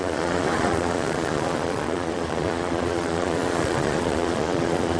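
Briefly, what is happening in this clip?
Ocean surf breaking and washing over shoreline rocks.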